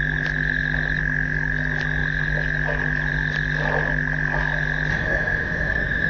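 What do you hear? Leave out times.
Frog chorus at a waterhole at night.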